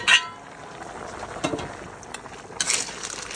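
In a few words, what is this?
cooking pot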